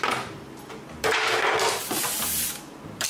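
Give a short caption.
Clear plastic packaging crinkling and rustling in three spells as it is pulled off a toy table and chairs, with a few light knocks of plastic furniture being handled.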